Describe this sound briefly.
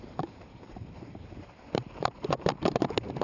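Mountain bike riding over rough, snow-covered ground: tyres crunching and the bike rattling with many quick knocks and clicks.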